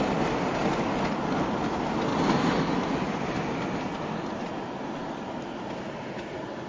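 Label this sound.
vehicle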